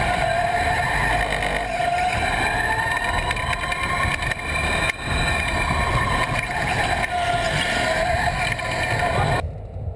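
Go-kart engine heard from on board, its pitch rising and falling over a rumble of the ride. About nine and a half seconds in it cuts off suddenly to a much quieter stretch with a single click.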